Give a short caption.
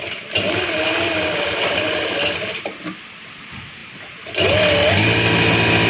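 Juki DDL-8700 single-needle industrial lockstitch sewing machine, driven by a servo motor, stitching fabric in four runs with short stops between.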